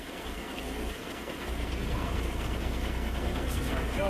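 Small passenger boat's motor running under way, a steady low rumble mixed with wind and water noise; the rumble gets louder about one and a half seconds in and then holds steady.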